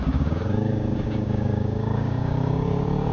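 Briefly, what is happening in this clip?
Sport motorcycle engine pulling hard, its pitch climbing steadily as it gathers speed.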